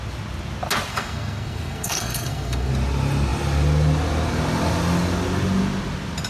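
A sharp metallic clink of a wrench on metal about half a second in, with a couple of lighter clinks after it. Then a vehicle engine rumbles in the background, its pitch shifting as it swells about three and a half seconds in and fades away.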